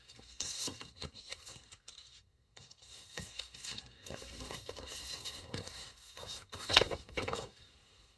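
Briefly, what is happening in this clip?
Sheets of journal paper rustling and crinkling in irregular bursts as pages are handled and pulled out of a handmade junk journal.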